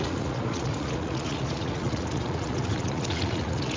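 A steady wash of rain under a low hum. Near the end, melted butter starts pouring from a pot onto a pan of shredded chicken.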